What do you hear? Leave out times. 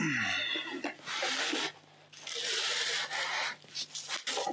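Cardboard box and bubble-wrap packaging rustling and sliding as a long LED aquarium light bar is pulled out and unwrapped.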